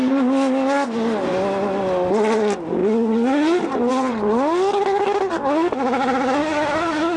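Rally car engine driven hard past close by, its revs climbing and dropping sharply about four times.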